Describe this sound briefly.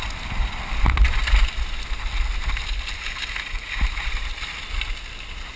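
Mountain bike ridden fast over a gravel and rock trail, heard from a helmet-mounted camera: a steady rumble of wind on the microphone and rough ground.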